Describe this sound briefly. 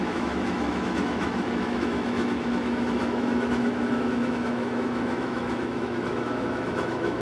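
A steady mechanical hum and rumble with a constant low drone.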